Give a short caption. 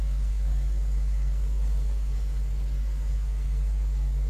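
Steady low electrical hum with an even hiss underneath: the background noise of the recording, with no clicks or other events.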